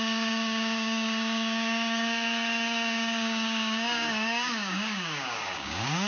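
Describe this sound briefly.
Chainsaw cutting into a felled trunk.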